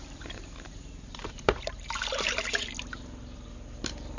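Rice-rinse-water fertilizer mix being poured into a plastic bucket of water. The pour tails off at the start, then the water trickles and drips, with a few sharp knocks, the loudest a little under one and a half seconds in.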